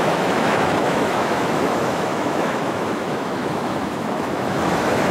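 Baltic Sea waves breaking in the shallows, a steady wash of surf that swells louder about half a second in and again near the end.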